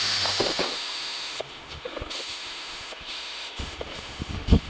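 Instant Pot Lux pressure cooker venting leftover steam through its release valve, a hiss that fades and stops about one and a half seconds in, with a weaker hiss soon after. Then a few knocks and clunks, the loudest near the end.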